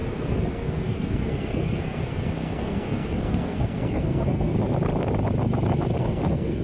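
Loud wind noise and road rumble at the open side window of a moving car. The rumble is dense and low, and wind flutters on the microphone.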